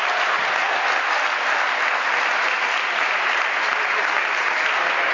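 Spectators applauding steadily after a table tennis point is won.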